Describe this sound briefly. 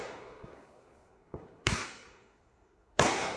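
Consumer aerial fireworks shells bursting overhead.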